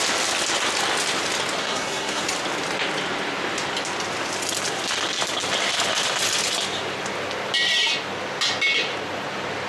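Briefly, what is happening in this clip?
Eggs sizzling loudly in hot oil in a wok over a gas flame, with a metal ladle scraping and clinking against the wok.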